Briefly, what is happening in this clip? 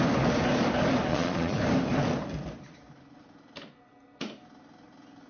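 Kioti CS2410 compact tractor's diesel engine being started in a semi-cold start, its block heater plugged in.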